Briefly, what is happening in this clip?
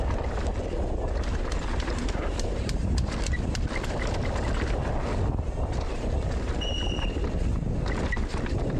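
Downhill mountain bike descending a dusty, rocky dirt track at speed, heard from a chest-mounted GoPro: a steady rush of wind on the microphone with a deep rumble of tyres on dirt and the bike rattling and knocking over roots and rocks.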